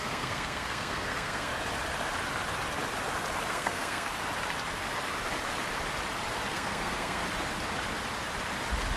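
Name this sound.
fountain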